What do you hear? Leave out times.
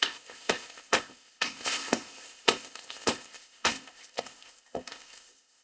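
Bamboo being chopped.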